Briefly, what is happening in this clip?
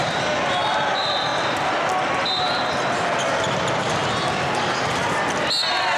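Busy indoor volleyball hall.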